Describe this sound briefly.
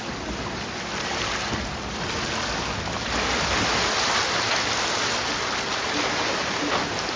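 Wind buffeting the microphone over a steady rushing outdoor ambience.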